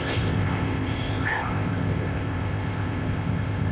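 Steady street traffic noise with a constant low engine rumble, and a brief higher-pitched sound about one and a half seconds in.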